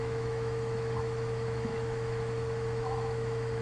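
Steady electrical hum with a constant mid-pitched tone and a lower buzz over even hiss, the background noise of the recording, with no other distinct sound.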